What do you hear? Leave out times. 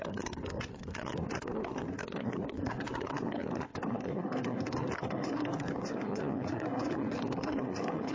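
Wind and road noise picked up by a camera mounted on a moving bicycle.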